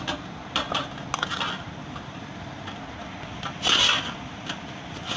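Hands kneading and pressing warm flour dough in a steel bowl: irregular squishing and rustling with scrapes against the metal, loudest about three and a half seconds in.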